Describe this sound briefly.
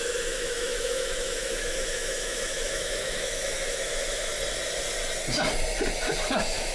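Boiling-water kitchen tap running hot water into a cafetière.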